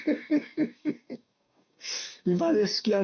Speech > Solo speech
Manolo Laugh
My friend Manolo is laughing after hearing a joke from some friends, so funny :D. In the last part he said like "guys you make me laugh a lot", in Tuscan Italian slang ( mi fate schiantà mi fate). Recorded with my mobile phone
smile, happy, humor, laughing